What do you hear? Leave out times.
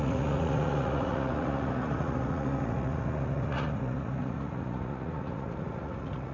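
New Holland T7.190 tractor's six-cylinder diesel engine running steadily under load, pulling a Grimme CS 150 Combi Star clod and stone separator, and fading gradually as the rig moves away.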